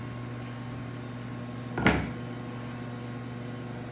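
A single dull knock about two seconds in, from the reupholstered bucket seat being handled on its wooden stand, over a steady low hum.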